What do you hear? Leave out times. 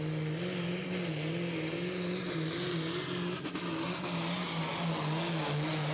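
Turbocharged V8 diesel of an International 1468 pulling tractor running flat out under heavy load while towing the sled.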